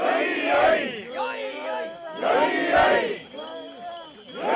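Group of mikoshi bearers shouting a rhythmic chant together, the massed voices swelling loud about every two seconds as the portable shrine is carried.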